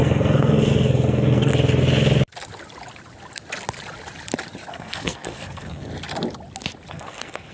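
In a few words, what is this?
boat engine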